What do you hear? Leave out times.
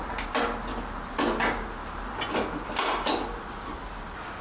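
Irregular metallic clinks and clanks of hand tools and bolts on steel as a replacement rear differential is bolted in under a car on a lift.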